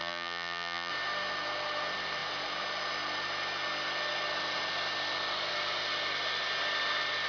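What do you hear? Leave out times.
CNC router spindle running at high speed and carving a wooden workpiece turning on a rotary axis: a steady high whine over cutting noise.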